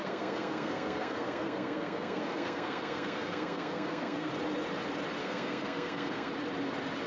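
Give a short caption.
Rhaetian Railway passenger train passing.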